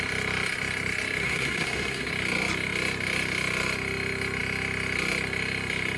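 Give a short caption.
HIGHTOP PC08 mini excavator running steadily while its bucket digs into the soil.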